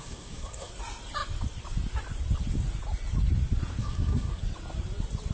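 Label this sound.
chicken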